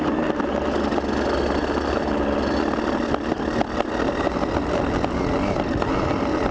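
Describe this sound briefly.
KTM motocross bike engine running under way, picked up by the bike's onboard camera. The engine note rises and falls as the throttle opens and closes.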